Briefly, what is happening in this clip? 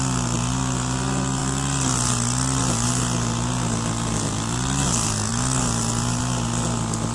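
Stihl FS130 brushcutter's 4-MIX engine running at high revs while mowing grass with 2.7 mm twisted-square trimmer line. The engine pitch repeatedly dips and recovers with each swing through the grass, over a steady high hiss.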